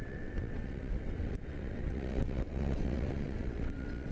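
Zero SR electric motorcycle on the move: a thin, high electric-motor whine over heavy low wind and road rumble, the whine settling to a slightly lower pitch near the end.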